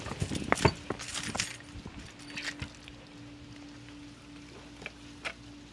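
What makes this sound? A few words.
scooter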